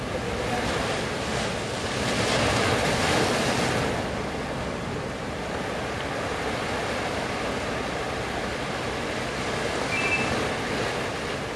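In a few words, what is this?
ocean waves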